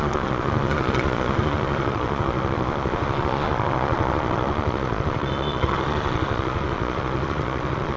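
Motorcycle engines idling at a stop, a steady low rumble with passing traffic around.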